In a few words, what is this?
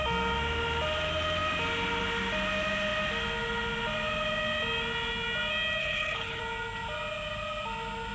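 siren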